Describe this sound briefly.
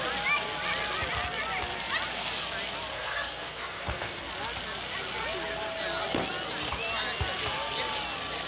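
Crowd of spectators talking and calling out over one another, with several sharp bangs from aerial fireworks shells bursting.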